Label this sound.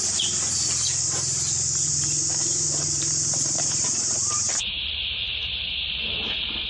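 insects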